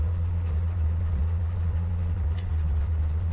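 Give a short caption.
Engine of an old side-loader log truck idling steadily, with a few faint clinks now and then.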